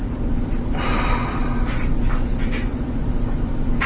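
A person breathing out once about a second in, followed by a few soft clicks, over a steady low electrical hum.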